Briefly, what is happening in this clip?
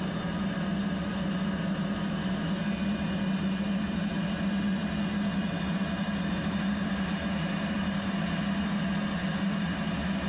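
Steady jet engine and airflow noise heard inside an F-35's cockpit in flight.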